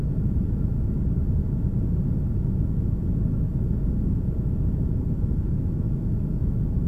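Steady low rumble of wind noise on the microphone, with faint, unchanging tones above it.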